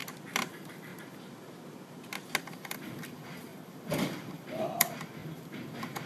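Scattered small clicks and taps of a small screwdriver and fingers working tiny screws out of a laptop's plastic screen bezel.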